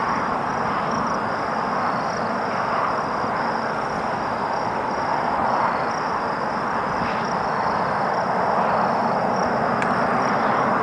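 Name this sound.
crossing bell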